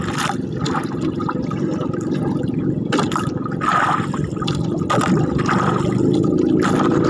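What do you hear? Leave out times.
Sea water sloshing and splashing against a small wooden outrigger fishing boat.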